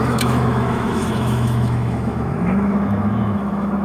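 A motor's steady low hum that steps up in pitch about two and a half seconds in, with one faint click near the start.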